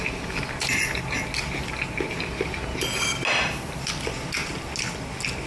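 Metal fork and knife clicking and scraping against a plate while cutting food, in scattered light taps, with a louder swish about halfway through.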